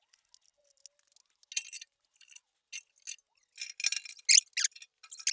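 Light metal clinks and scrapes of nuts, bolts and a screwdriver against the steel lid of a drum smoker as the top vent is bolted on, sparse at first and busiest near the end.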